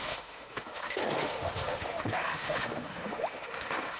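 Canoe paddle strokes in marsh water: splashing and dripping as the paddle dips and pulls, a few strokes in a row.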